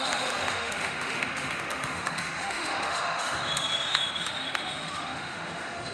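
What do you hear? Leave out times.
Volleyball being served, hit and bounced on a hard gym court, with many short impacts amid the chatter of players and spectators in a large echoing hall. Several short high-pitched squeaks come at intervals.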